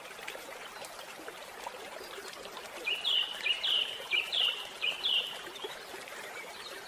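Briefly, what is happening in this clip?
Nature-sound ambience: steady running water trickling.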